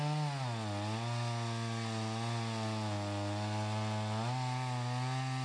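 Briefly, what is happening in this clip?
Two-stroke chainsaw at full throttle cutting through a hickory log, its pitch sagging and recovering again and again as the chain, not very sharp, labours in the hard, muddy wood.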